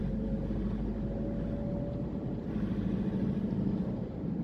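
Steady road noise of a vehicle cruising at speed on an expressway: engine hum and tyre rumble with no sudden changes.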